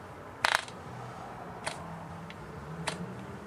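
Propeller of a small Cox glow-plug model engine being flipped by hand to start it: three sharp clicks, the loudest about half a second in, and the engine does not catch and run.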